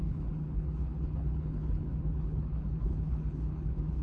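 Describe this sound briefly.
Steady cabin drone inside an Airbus A321 on the ground after landing: a low rumble with a constant low hum from the jet engines at idle.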